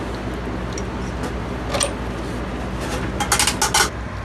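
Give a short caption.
Scattered metallic clicks and clinks of hands and tools working a valve cover loose from a Ford 4.0L SOHC V6 and lifting it out, over a steady low hum.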